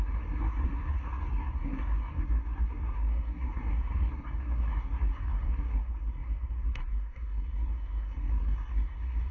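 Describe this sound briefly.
Wind rumbling on the microphone, with road noise, while a bicycle rides along.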